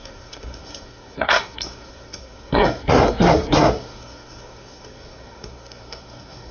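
Plastic coffee creamer bottle being opened by hand: a sharp click about one and a half seconds in, then a quick run of four louder rasping strokes about a second later as the cap and seal are worked off.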